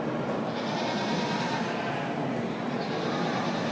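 Goats bleating over the steady background noise of an arena crowd.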